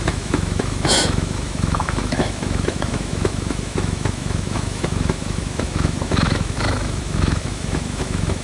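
Siamese cat purring, a steady low rumble, with a brief rustle about half a second in.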